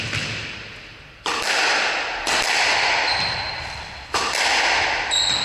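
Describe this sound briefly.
Squash rally.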